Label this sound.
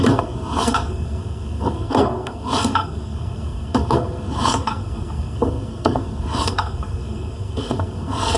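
knife sharpening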